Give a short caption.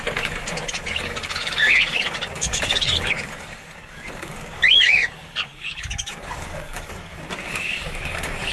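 Budgerigars chirping.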